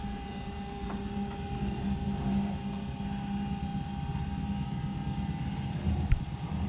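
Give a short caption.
Stairlift drive motor running steadily as the lift carries its rider along the stair rail, a steady hum on freshly changed batteries.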